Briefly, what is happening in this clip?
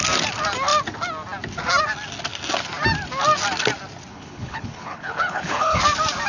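A flock of Canada geese honking in flight overhead, many overlapping calls.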